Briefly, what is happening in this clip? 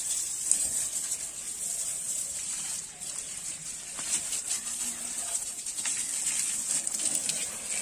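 Water from a garden hose spraying and splashing onto a tractor's bodywork and tyres.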